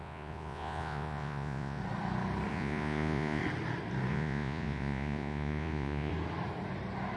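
A motor vehicle's engine running close by, its low hum swelling about a second in and easing near the end, over general street noise.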